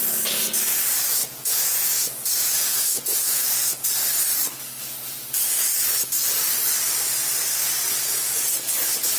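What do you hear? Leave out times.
Compressed-air paint spray gun spraying flat black single-stage acrylic urethane paint: a steady hiss that cuts off and restarts many times as the trigger is released between passes. A steady low hum runs underneath.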